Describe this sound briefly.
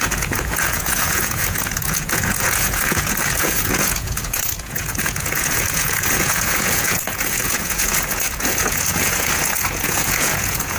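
Plastic packaging crinkling and rustling in irregular small crackles as hands pull open a plastic courier mailer bag and the bubble wrap inside.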